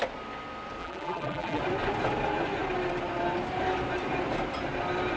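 Cat GPS-controlled bulldozer working under load: its diesel engine and tracks run steadily, with the engine note wavering and growing louder about one and a half seconds in as the blade pushes dirt.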